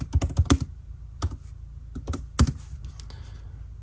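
Typing on a MacBook Pro laptop keyboard: a quick run of key clicks in the first second, then single scattered keystrokes, one louder than the rest about two and a half seconds in.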